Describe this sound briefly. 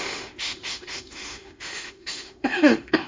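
A person eating a spicy seafood boil.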